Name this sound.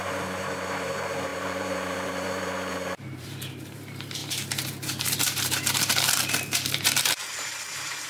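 hand blender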